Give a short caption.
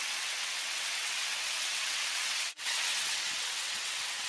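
Snowmelt waterfall cascading over rock: a steady rushing hiss of falling water.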